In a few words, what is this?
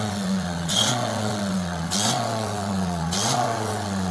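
siren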